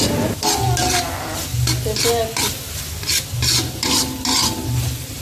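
Metal spatula scraping and stirring spice paste as it sizzles in a wok, in uneven strokes about twice a second. The ground spice paste, with chillies, is being sautéed until fragrant.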